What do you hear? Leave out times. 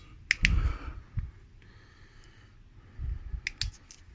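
Irregular low thumps and short, sharp clicks from someone moving about a cluttered room: footsteps and small knocks against objects.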